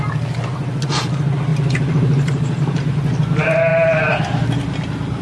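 Bleating, like a sheep or goat: two short quavering calls, one about three and a half seconds in (the loudest) and one near the end, over a steady low hum, with a few light clicks.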